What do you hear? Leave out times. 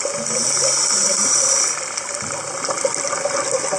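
Scuba regulator breathing heard underwater: a short hiss on each inhale.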